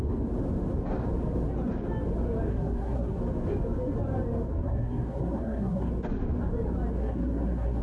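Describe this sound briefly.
JR Shikoku 7000 series electric train, an unrefurbished car with Hitachi GTO-VVVF drive, running along the line, heard from on board: a steady, loud rumble of wheels and running gear on the rails that keeps an even level throughout.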